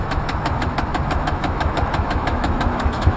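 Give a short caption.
Honda CRF110 pit bike's small single-cylinder engine being cranked over with a rapid, even ticking, not starting after it went through water.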